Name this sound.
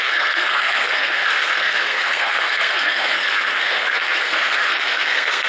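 frog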